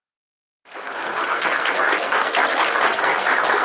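Audience applauding, the clapping starting suddenly about a second in and continuing steadily.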